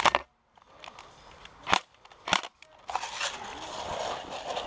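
A quick run of sharp clacks and knocks from the player's gear, then two more single knocks, then rustling of dry leaves and clothing as the player shifts and moves over leaf litter.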